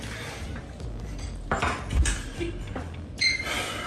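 A metal spoon knocking against a dessert plate while scooping cheesecake: two sharp clicks about two seconds in, then a brief ringing sound near the end.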